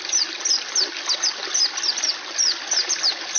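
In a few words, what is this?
songbird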